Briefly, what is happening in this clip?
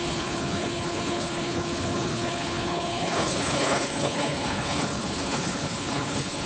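Skywalker RC plane's electric motor and propeller whining steadily over rushing air, picked up on board.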